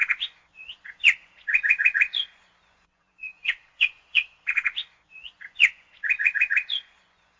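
Bird chirping: sharp chirps and quick trills of short notes. The same sequence plays twice, about four seconds apart, and it stops a little after six and a half seconds in.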